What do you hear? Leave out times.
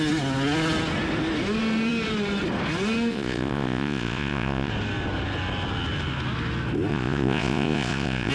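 Dirt bike engine ridden hard around a motocross track.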